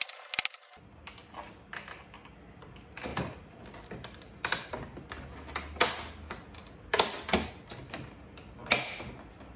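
Plastic retaining clips of a Range Rover Sport's side fender vent clicking and snapping as the vent is pried out with a plastic trim tool: a string of sharp, irregular clicks.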